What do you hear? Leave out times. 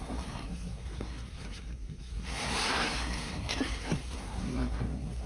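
Frothy, sudsy cleaning-product water being sloshed and squelched.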